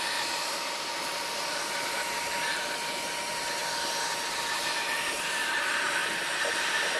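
Vacuum cleaner running steadily with a faint steady whine, its crevice nozzle sucking up dirt and debris from a car's bare metal floor.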